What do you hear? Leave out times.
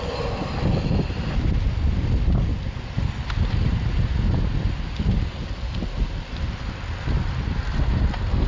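Wind rushing and buffeting over the microphone, with road and tyre noise from moving along with the riders on their gravel bikes.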